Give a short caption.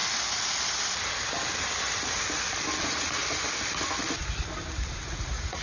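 Ground beef and vegetables sizzling on a hot Blackstone flat-top griddle.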